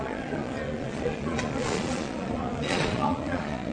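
Busy restaurant hubbub of many voices, with a few sharp knocks from the cooking area. The loudest knocks come about two and three seconds in.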